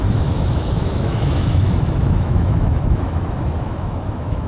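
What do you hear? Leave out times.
Steady road-vehicle noise: engine and tyre rumble.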